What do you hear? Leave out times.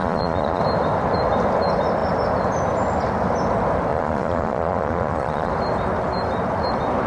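Steady rush of a shallow river running over stones.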